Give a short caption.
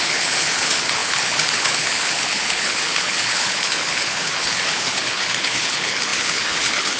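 N scale model coal train, a Kato GE ES44AC locomotive pulling hopper cars, rolling along the track: a steady hiss of small wheels running on rail, with scattered faint clicks.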